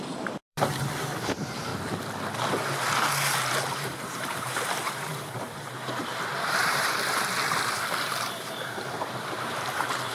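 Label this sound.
wind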